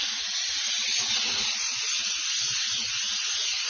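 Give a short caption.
Aerosol can of coconut oil cooking spray hissing steadily as it sprays a frying pan, one continuous unbroken spray.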